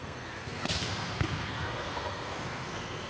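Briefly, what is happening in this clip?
Volleyball being struck by hand.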